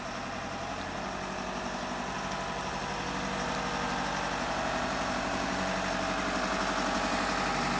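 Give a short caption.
Tamrock Robolt 07 rock bolter's engine running steadily.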